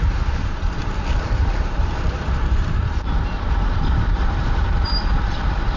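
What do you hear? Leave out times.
Wind rushing over the microphone of a moving bicycle: a steady noise, heaviest at the low end and rising and falling in gusts.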